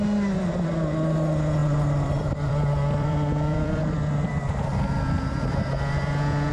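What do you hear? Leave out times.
Rotax Max Senior 125 cc two-stroke kart engine at full racing revs, heard onboard the kart.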